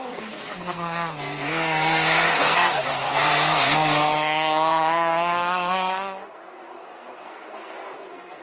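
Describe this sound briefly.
Rally car engines at high revs, pitch climbing through the gears and dropping sharply on downshifts, with the revs swinging up and down in quick waves through corners.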